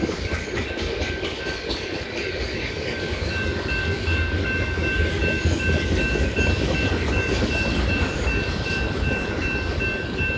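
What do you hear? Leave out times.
BNSF freight train of open-top hopper cars rolling through a grade crossing: a steady rumble and clatter of wheels on the rails. Over it, the crossing's warning bell rings without a break.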